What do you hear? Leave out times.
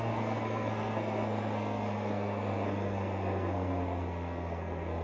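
Mazda Miata race car's four-cylinder engine heard from inside the car, its note falling slowly and steadily as the car slows from about 60 to 40 mph, over loud wind and road noise.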